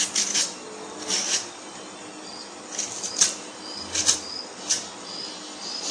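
Kitchen knife shaving the skin off a large cucumber: about ten short scraping strokes at irregular intervals.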